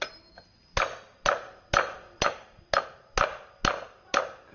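A machete blade striking a round wooden chopping block, bashing turmeric root to crush it: about eight sharp knocks, roughly two a second.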